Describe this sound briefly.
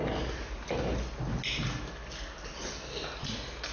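Close-up eating sounds: chewing and wet mouth noises as chicken and rice are eaten by hand, with a handful of short, light taps of fingers and cutlery on plates.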